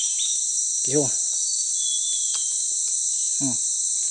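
Steady, high-pitched chorus of forest insects, droning without a break.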